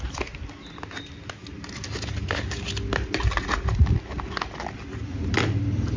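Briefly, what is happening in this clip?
A Zippo lighter and its box being handled: scattered small clicks and rustling.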